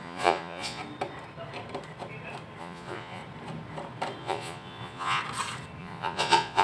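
Light metallic clicks and taps from handling a computer power supply's sheet-metal case while its cover screws are taken out, with a brief scrape in the middle and a few sharper clicks near the end.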